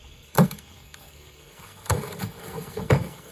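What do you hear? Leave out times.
Irregular thuds and knocks of ear corn being grabbed from a wooden wagon and dropped into a sack, about six in all.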